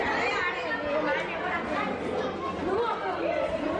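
Chatter of several people talking at once, the voices overlapping with no single speaker standing out.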